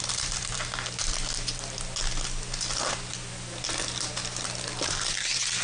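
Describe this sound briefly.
Plastic-foil trading-card pack wrapper being torn open and crinkled by hand.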